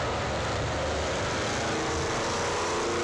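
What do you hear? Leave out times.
Car doing a burnout: its engine revs hard and stays high while the rear tyres spin and smoke on the track. The sound is loud and constant, with the engine pitch wavering up and down.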